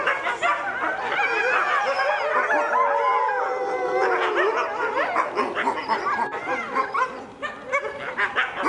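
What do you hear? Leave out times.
A family of red wolves, two adults and four ten-month-old pups, howling together as a chorus, many wavering voices overlapping. The group howl was set off by a distant ambulance siren.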